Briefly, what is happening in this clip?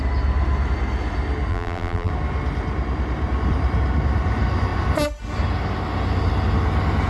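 Class 66 diesel locomotive's two-stroke V12 engine running under load with a steady low rumble as it pulls a freight train away.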